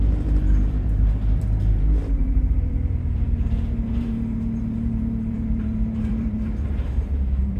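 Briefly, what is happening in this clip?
Arriva London bus ENX17 driving, heard on board: a steady deep engine rumble.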